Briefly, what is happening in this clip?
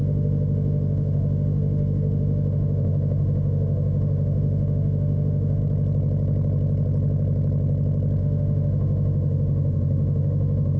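Subaru BRZ's flat-four engine idling steadily just after a cold start, loud at the tailpipes through a full 2.5-inch aftermarket exhaust: headers, downpipe, catless test pipe and cat-back.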